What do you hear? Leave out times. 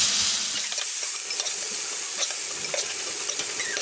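Chopped beef and garlic sizzling in oil in a nonstick frying pan, a steady hiss while a spatula stirs.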